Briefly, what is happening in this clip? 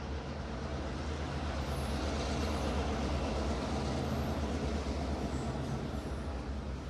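Ballast train led by two EMD GP35R diesel locomotives approaching and going by.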